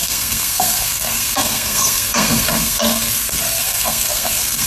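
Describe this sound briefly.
Wooden spatula scraping and knocking against a nonstick frying pan as diced onion and garlic are stirred, in irregular strokes, over a faint sizzle of the onion sweating in oil.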